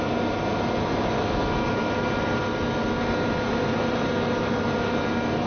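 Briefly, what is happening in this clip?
Industrial air compressor running steadily: a constant loud mechanical drone with a whine of several steady tones over it.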